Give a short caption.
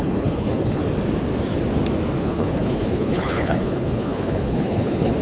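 Ocean surf breaking and foamy wash running up the sand, with steady wind buffeting the microphone.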